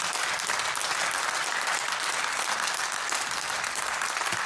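Applause from members of parliament in the chamber: many people clapping steadily, thinning out near the end.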